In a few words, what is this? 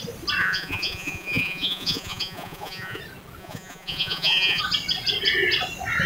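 birds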